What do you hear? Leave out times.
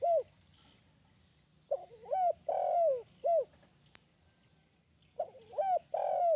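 Spotted dove cooing.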